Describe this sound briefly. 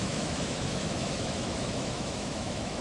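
Steady wash of ocean surf, a continuous rushing noise that swells and eases slowly.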